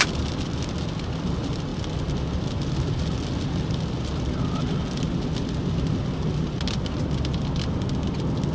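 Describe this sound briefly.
Rain falling, with scattered sharp raindrop hits over a steady low background noise.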